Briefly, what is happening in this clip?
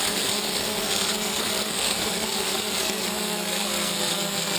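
DJI Phantom quadcopter's electric motors and propellers buzzing steadily in flight, heard up close from the camera on the drone, the pitch shifting slightly now and then as it manoeuvres.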